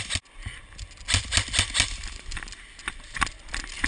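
Running footsteps on a concrete floor with gear rattling and knocking against the jolting helmet camera: irregular thumps and clicks several times a second, starting abruptly.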